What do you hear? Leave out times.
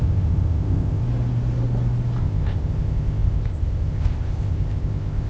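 A steady low hum over a deeper rumble and a light hiss, with a few faint clicks.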